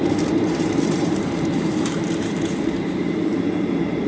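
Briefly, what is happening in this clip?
Steady cabin rumble inside a Boeing 737-800 taxiing, its CFM56-7B engines at low thrust, heard from a seat behind the wing. A faint steady whine sits above the rumble.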